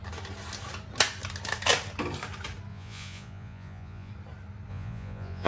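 Small frying pan of oil being tilted and moved on a gas stove's metal grate: a run of scraping clicks and rattles with two sharp clacks, then one more knock near the end as it is set down, over a steady low hum.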